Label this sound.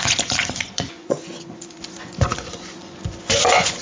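pepper mill, knife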